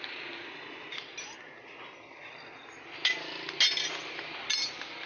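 Loose metal pattern pieces clinking and knocking against a metal casting pattern as they are set in place by hand, with three sharp clinks in the second half, over a steady background hum.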